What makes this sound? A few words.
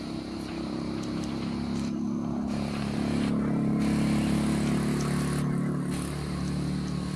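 engine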